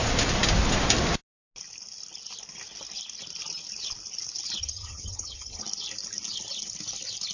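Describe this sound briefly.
Water pouring from a pipe into a concrete pool, a steady rush with birds chirping over it many times.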